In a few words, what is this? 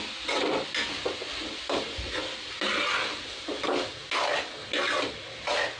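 stirring pan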